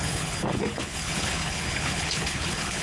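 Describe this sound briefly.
Type 10 tank's V8 diesel engine running with a steady low rumble as the tank creeps forward.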